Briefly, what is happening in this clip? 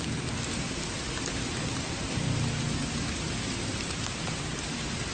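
Steady rain falling.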